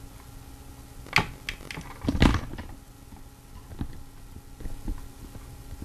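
Plastic tubing and a push-connect tee fitting being handled and pressed together, giving scattered sharp clicks and knocks. The loudest come about two seconds in, followed by lighter ticks.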